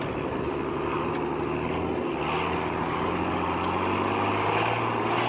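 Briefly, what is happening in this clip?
Mercedes-Benz Unimog engine running steadily under load off-road.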